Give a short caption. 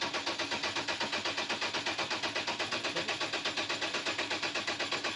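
Sailboat's inboard diesel engine turning over on a start attempt with its repaired fuel injection pump just refitted.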